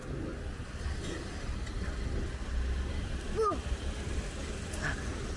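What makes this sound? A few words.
car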